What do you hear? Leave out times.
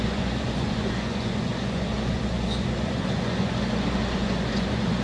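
Steady rush of heavy thunderstorm rain and wind with a deep rumble, heard from behind rain-streaked window glass.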